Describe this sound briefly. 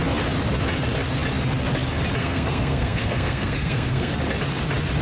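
Freight train of covered container wagons rolling past close by: steady loud rumble and rattle of wheels on the rails.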